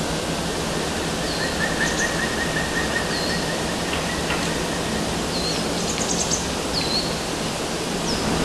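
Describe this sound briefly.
Outdoor ambience.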